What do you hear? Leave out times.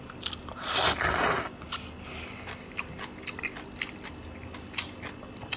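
A person eating cold noodles.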